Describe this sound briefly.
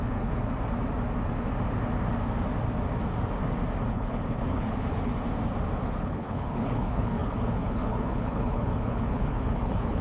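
Steady low diesel drone of a passing Rhine inland cargo vessel, an even rumble that doesn't change.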